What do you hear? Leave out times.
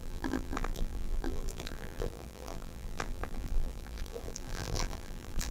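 Small plastic clicks and the rustle of wires as fingers push connectors onto the pins of a 3D printer's control board. The clicks come irregularly, a few at a time, over a low steady hum.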